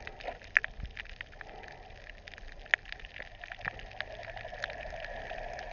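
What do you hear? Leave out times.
Muffled underwater sound picked up by a submerged camera: a constant crackle of small, irregular clicks over a wash of moving water.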